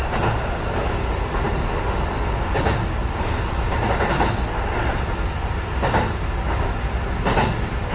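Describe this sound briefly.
Sanyo Electric Railway 6000-series electric train running along the track, heard from inside the driver's cab: a steady rumble of wheels on rail.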